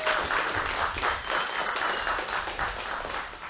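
A small group clapping and applauding, thinning out near the end.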